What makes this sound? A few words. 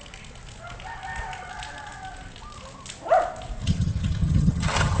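rooster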